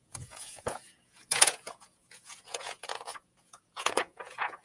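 Paper rustling and scraping as a picture book is handled and its page turned: a string of short, irregular rustles.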